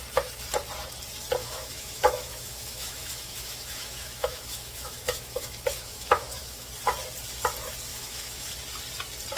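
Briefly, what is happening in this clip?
Two wooden spatulas stirring and tossing fried rice in a nonstick electric skillet: irregular scrapes and knocks of wood on the pan over a steady frying sizzle.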